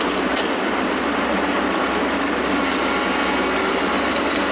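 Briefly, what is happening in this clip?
HSM 405H forest harvester's diesel engine running steadily under load, with tones that shift up and down in pitch as the hydraulics work the boom and harvester head.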